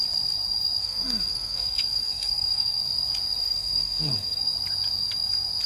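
Insects trilling in a steady, unbroken high-pitched drone, with a few faint clicks and two short low falling sounds.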